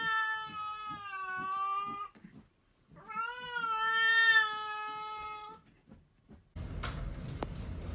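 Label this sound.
cat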